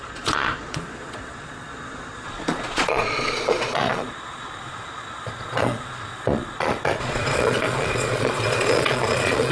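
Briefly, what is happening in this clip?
A few knocks as a rotary cheese grater is set up.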